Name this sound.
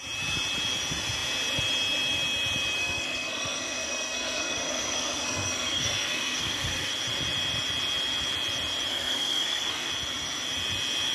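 motor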